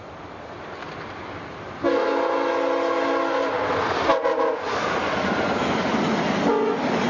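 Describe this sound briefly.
A VIA Rail passenger train passing at speed. The noise grows as it approaches.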